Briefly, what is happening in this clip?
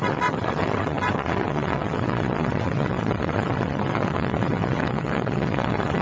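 Wind buffeting the microphone on a moving motorcycle, over steady engine and road noise.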